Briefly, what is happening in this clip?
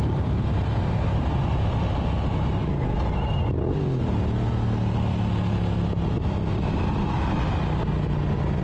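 Yamaha R7's 689 cc parallel-twin engine through an Akrapovic exhaust under way on the road.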